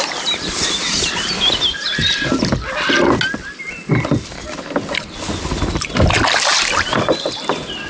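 Water splashing and sloshing in irregular bursts, loudest about three seconds in and again around six to seven seconds in.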